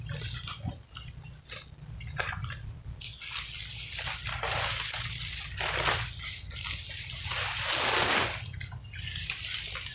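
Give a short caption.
Shallow water sloshing and splashing as a person wades through a ditch and hauls out a wire-mesh fish trap, coming in several swelling surges.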